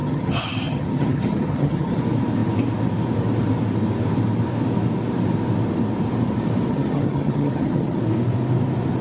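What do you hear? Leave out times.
Meitetsu 1200 series electric train running on the rails, heard from inside the leading car, with steady motor and wheel noise.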